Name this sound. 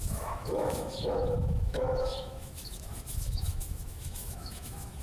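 dog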